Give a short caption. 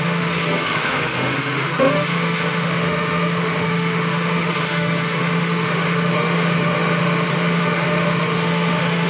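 Small petrol engine running a six-blade grass chopper at a steady speed, its note sagging briefly a few times as grass stalks are fed into the cutter.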